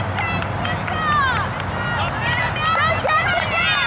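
Overlapping high-pitched shouts and calls from young players and sideline spectators during play, thickening in the second half, over a steady low hum.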